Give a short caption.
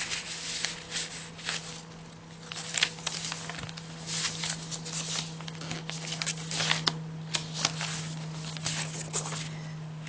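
Paper pages and card tags of a handmade junk journal being turned and handled: irregular bursts of crisp paper rustling and crinkling.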